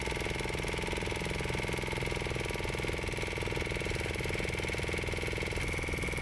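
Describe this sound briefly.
Small stern-mounted engine of a wooden fishing boat running steadily under way, with a rapid even beat.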